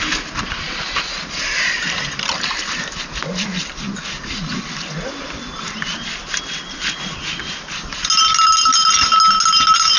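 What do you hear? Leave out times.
Livestock bells clank and ring steadily and densely as a sheep flock moves.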